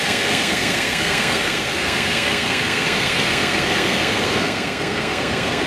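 Loud, steady rushing of white water from the Lehner waterfall's stream cascading down a steep stone channel.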